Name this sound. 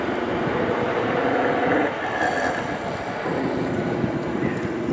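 dog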